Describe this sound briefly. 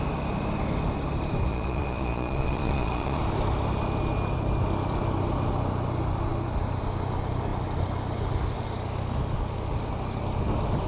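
Steady road noise with a low rumble, of the kind made by vehicle traffic on a road.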